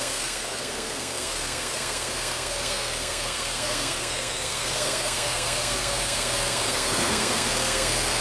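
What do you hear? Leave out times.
Parrot AR Drone 2.0 quadcopter in flight, its four electric rotors whirring steadily with a thin high whine as it flies and hovers.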